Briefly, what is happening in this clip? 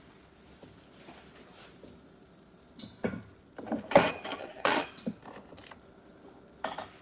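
Kitchen dishes and utensils being handled: scattered clinks and knocks.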